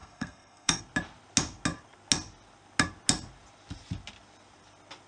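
About a dozen light, irregular hammer taps on a small nail used as a punch, driving the seized brass float hinge pin out of a Honda CB125S carburettor; the pin has begun to move. The taps are loudest through the middle and fainter near the end.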